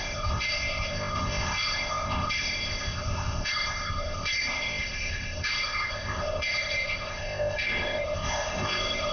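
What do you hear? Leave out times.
Walt Disney World Railroad steam locomotive pulling into the station over a low rumble.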